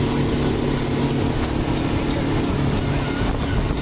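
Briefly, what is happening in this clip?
Speedboat engine running steadily under way, a constant low hum with a rushing noise of water and wind over it.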